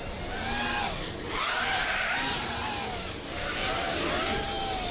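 Karearea Talon FPV racing quadcopter flying, its brushless motors and propellers whining with the pitch rising and falling as the throttle changes, and a louder rush of propeller noise about one and a half seconds in.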